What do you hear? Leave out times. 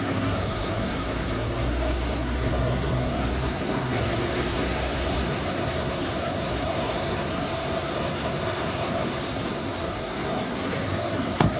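Semi-automatic HPL laminate cutting line running: a steady machine whine over a loud rushing noise.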